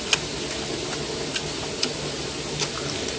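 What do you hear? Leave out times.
A man chewing a chewy piece of cooked squid leg, with faint irregular wet mouth clicks over a steady background hiss.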